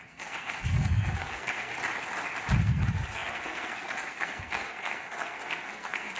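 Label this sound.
audience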